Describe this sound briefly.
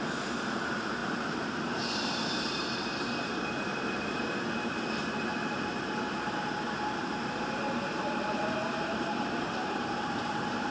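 Gwangju Metro Line 1 electric train, heard from inside the car: the motor whine falls in pitch as the train brakes into a station. A steady hum follows while it stands.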